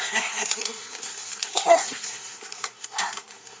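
A small child's wordless vocalising, with a short high-pitched squeal about two seconds in and scattered light crinkles and clicks.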